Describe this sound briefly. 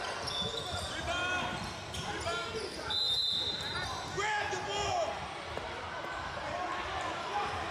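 Basketball game in a large, echoing gym: sneakers squeaking on the hardwood court and a basketball bouncing, over background chatter and shouts from players and spectators.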